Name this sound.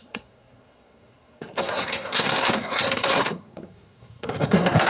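foil wrapper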